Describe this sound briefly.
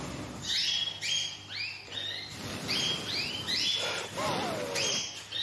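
Small cage finch calling repeatedly.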